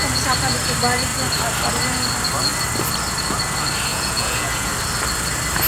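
Outdoor night ambience: indistinct voices over a low steady rumble, with a high, evenly pulsing insect trill.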